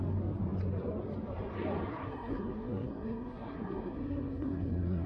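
Town street ambience: a steady engine hum from motor traffic, with the indistinct voices of passers-by.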